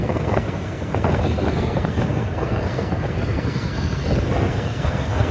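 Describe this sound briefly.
Steady low rumble of a vehicle driving along a road, with wind buffeting the microphone.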